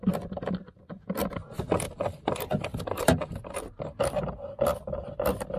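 Hand tools clinking and scraping on metal: a socket being fitted and a ratchet turning the bolts that hold an SUV's blower motor under the dashboard, in short irregular clicks.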